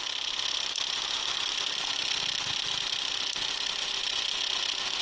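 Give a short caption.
Spring-wound clockwork drive of a 1955 Dresden-built AK8 8 mm cine camera running.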